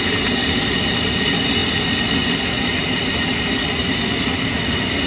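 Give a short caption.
Battered trout pieces deep-frying in a large karahi of hot oil: a steady sizzle of vigorously bubbling oil.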